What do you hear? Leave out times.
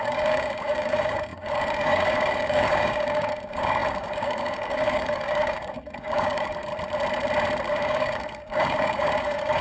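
Gammill longarm quilting machine running steadily, stitching as it is guided across the quilt.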